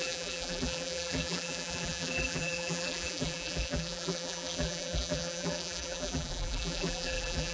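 Bench grinder's wire-brush wheel running with a rear brake caliper pressed against it, scratching grime off the caliper to clean it for painting. A steady motor hum that wavers slightly in pitch under a dense scratchy rasp.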